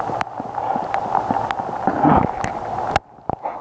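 Steady hiss of rain on a walk along a wet path, with scattered sharp knocks of footsteps and of the camera being handled. The sound briefly cuts out a little after three seconds in.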